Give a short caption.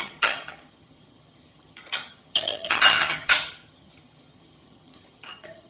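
Metal clinks of a hand wrench on a round column mill's head clamping bolts: three short clusters of sharp metal-on-metal clicks, each with a brief ring.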